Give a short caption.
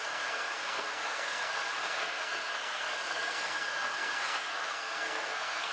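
Nilfisk GM80 canister vacuum cleaner running steadily: a constant rush of air with a thin, steady high whine through it.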